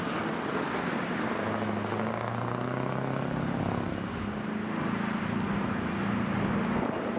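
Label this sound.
truck engine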